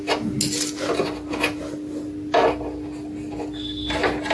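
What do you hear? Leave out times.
Plastic parts of a copier paper cassette being handled and pressed into place by hand: scattered light clicks, taps and rubbing, over a steady low hum.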